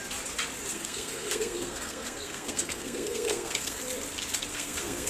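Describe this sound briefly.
Teddy pigeons cooing.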